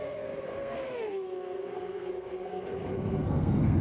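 A high-revving racing motorcycle engine passing at speed. Its note glides down in pitch about a second in as it goes by, then holds steady at the lower pitch.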